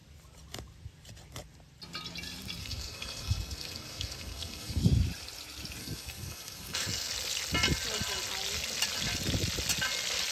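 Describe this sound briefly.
Food sizzling as it fries in hot oil, in several short stretches that cut in and out. Later comes a run of about a dozen sharp, separate knocks.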